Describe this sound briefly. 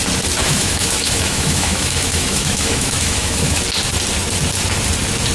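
Wet methi dhapate dough sizzling steadily on a hot iron tawa, with scattered small crackles and pops.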